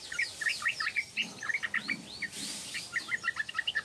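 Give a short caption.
Yellow-vented bulbul, a young female by the uploader's account, calling in long runs of short, quickly repeated chattering notes broken by brief pauses.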